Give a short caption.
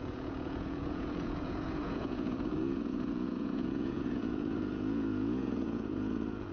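2021 Beta Xtrainer 300 two-stroke dirt bike engine, fitted with an FMF Gnarly pipe, running under way, its revs rising and falling as the throttle is worked.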